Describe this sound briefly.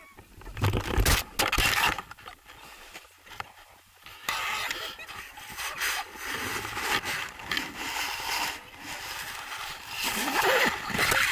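Tandem paraglider touching down.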